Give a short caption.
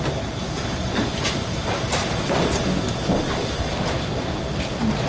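Footsteps and small knocks from actors moving about a theatre stage, about a dozen at irregular spacing, over a steady hiss and hum of the recording.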